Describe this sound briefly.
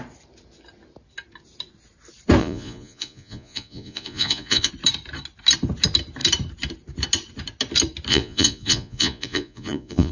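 Rusty Ridgid pipe wrench being taken apart by hand: the knurled adjusting nut is turned along the hook jaw's rusty threads, making a long run of rapid metal clicks and scraping that stops abruptly.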